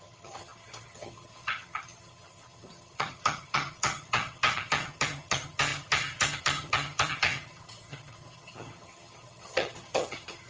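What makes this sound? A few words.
kitchen utensils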